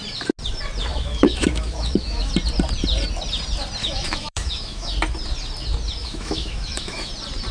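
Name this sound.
chicks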